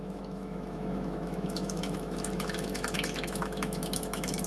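Evaporated milk pouring from a can into a plastic measuring cup, a stream of liquid splashing and trickling that grows busier from about one and a half seconds in as the cup fills.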